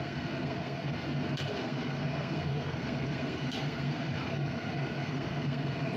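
Fish curry boiling hard in an aluminium kadai on a gas burner, a steady hissing, bubbling rumble, with a metal spatula clinking sharply against the pan three times as the fish pieces are turned.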